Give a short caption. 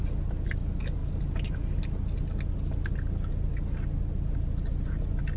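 Close-up chewing and biting of a sauced chicken wing, with scattered small wet mouth clicks and smacks, over a steady low hum.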